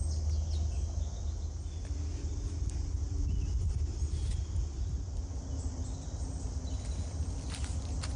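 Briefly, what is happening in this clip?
Outdoor forest ambience: scattered short bird chirps over a low, steady rumble.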